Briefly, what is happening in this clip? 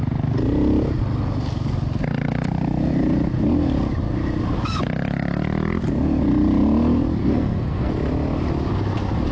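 Enduro dirt bike engine running hard on a trail ride, revving up and dropping back again and again as the throttle is worked.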